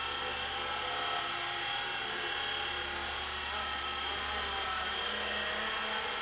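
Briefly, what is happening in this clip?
E-flite SR120 micro electric RC helicopter in flight: a steady high whine from its small electric motors with the whir of the spinning rotors, the pitch drifting a little as the throttle and tail rotor are worked.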